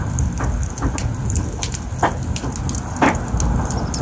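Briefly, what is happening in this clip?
Split firewood logs burning in a metal fire pit, crackling with sharp irregular pops over a soft hiss of flame.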